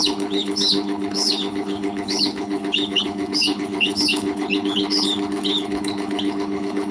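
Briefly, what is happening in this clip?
Baby chicks peeping in quick runs of short, high, falling chirps, with pauses between the runs. A steady low hum runs underneath.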